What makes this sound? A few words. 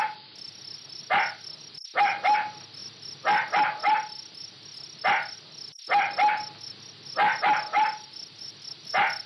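dog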